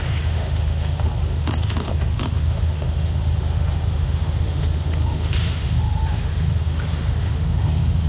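Long-tailed macaque chewing and smacking on ripe mango: a few short wet clicks about two seconds in and again midway, over a steady low rumble.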